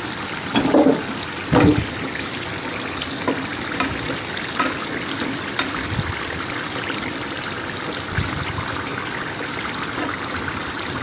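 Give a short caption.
Peanut-filled brick-pastry triangles sizzling steadily in hot oil as they deep-fry.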